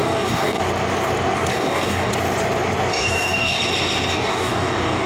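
Steady background rumble and hiss with a low hum, a few faint clicks, and a brief thin high whistling tone about three seconds in.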